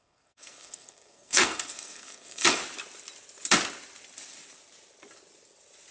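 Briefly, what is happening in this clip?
Dry sticks snapping and cracking by hand as firewood is gathered, with sharp cracks at irregular intervals and dry brush and leaves rustling between them.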